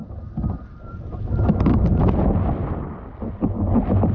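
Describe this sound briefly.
Wind buffeting the microphone, mixed with rushing and splashing water, while riding a windfoil board on the sea.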